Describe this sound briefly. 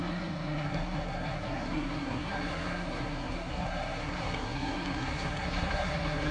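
Diesel engine of a 2001 Freightliner FL80 rear-loader garbage truck idling steadily, a constant hum.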